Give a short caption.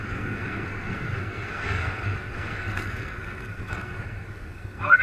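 Sliding down a groomed ski slope: the steady scraping rush of edges over packed snow, mixed with wind on the microphone.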